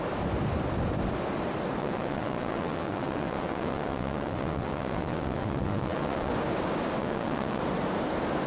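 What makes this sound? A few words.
wind and water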